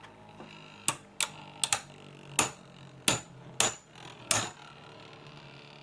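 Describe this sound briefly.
Two Hasbro Beyblade Burst tops, Kerbeus K2 and Yegdrion Y2, spinning in a plastic Beystadium and clashing again and again.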